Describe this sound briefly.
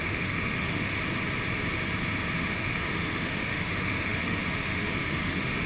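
Helicopter in flight, heard from inside the cockpit.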